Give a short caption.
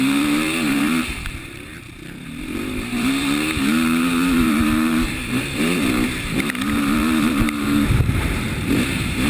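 On-board sound of a motocross dirt bike's engine being ridden hard, revving up and backing off over and over as the rider works the throttle and gears, the pitch climbing and falling with each pull. Several times the engine drops back briefly before pulling hard again.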